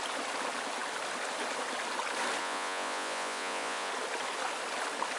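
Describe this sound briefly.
Shallow mountain stream running over rocks and boulders: a steady, even rush of splashing and rippling water.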